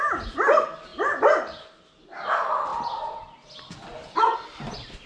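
Dog barking: a quick run of four or five barks in the first second and a half, a longer call around the middle, and another bark near the end.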